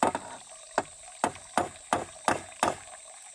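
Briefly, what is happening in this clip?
Hammer blows on wooden poles.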